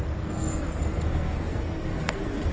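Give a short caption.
Steady noise of city traffic on a rain-wet street, with a low rumble throughout and the hiss of the rain.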